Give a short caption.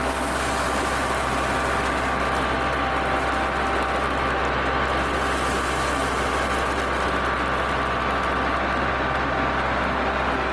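Kubota MX5400 tractor's diesel engine running steadily while it drives and works its front loader.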